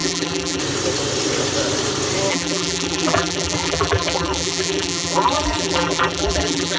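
Hot oil sizzling steadily in a frying pan, with metal tongs clicking and clattering against the pan a few times in the middle and again near the end.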